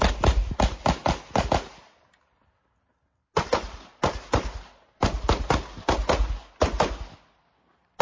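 Rapid strings of handgun shots, fired in quick pairs and runs a fraction of a second apart. The shots stop for about a second and a half, about one and a half seconds in, then resume in several more short strings.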